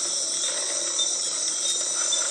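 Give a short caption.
Steady, dense, high-pitched chorus of night insects trilling without a break.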